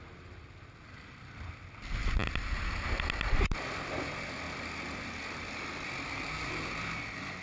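Handling noise from a camera being moved: a quick run of loud knocks and rubs a couple of seconds in. After it comes a steady rushing hiss.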